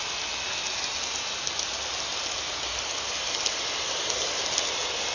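N-gauge model trains, the nearest a 251 series Super View Odoriko, running along the track: a faint steady rushing hiss from wheels and motors, with a few small clicks. It grows a little louder near the end as the train comes close.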